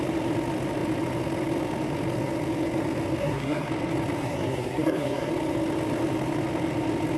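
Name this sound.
drill press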